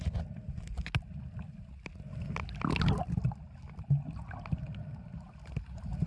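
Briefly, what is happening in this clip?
Muffled underwater sound from a camera held below the surface while snorkeling over a coral reef: a low rumble of moving water dotted with sharp clicks and crackles.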